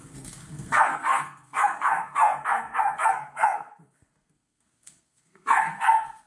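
Golden retriever mix puppies, ten weeks old, yapping in play: a quick run of about ten barks, a pause, then two or three more barks near the end.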